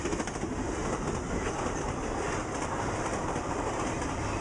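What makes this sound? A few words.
passenger train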